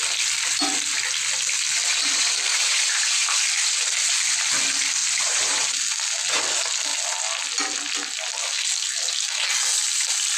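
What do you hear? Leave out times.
Fish frying in hot oil in a pan: a steady sizzle and crackle.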